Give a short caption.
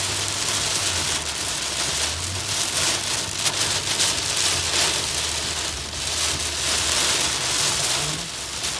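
Torrential rain pelting the windshield and roof of a car, heard from inside the cabin as a dense, steady hiss over a low rumble of the car on the road.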